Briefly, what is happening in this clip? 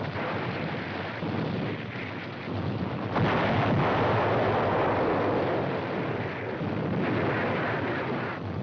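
Old newsreel sound of explosions and burning buildings.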